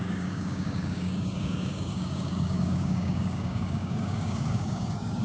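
Gatra GCH-858 combine rice harvester's 88 HP engine running steadily while harvesting, a constant low drone.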